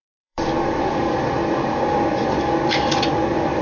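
Dead silence for about half a second, then a steady mechanical room hum, like a fan, comes in abruptly, with a few faint clicks about three seconds in.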